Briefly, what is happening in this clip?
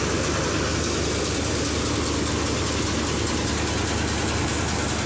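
Tractor-driven grain thresher running at full speed, its drum threshing sheaves fed in by hand: a loud, steady mechanical rush over the low, steady hum of the tractor engine that drives it.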